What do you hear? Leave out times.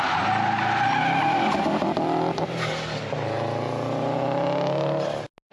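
Autocross car driven hard through a cone course, its engine revving up and down between gears and corners.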